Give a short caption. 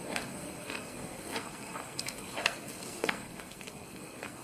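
Close-miked chewing.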